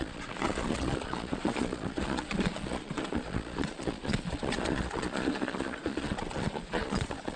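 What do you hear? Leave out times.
Mountain bike ridden fast down a forest dirt trail: tyres rolling and crunching over the ground.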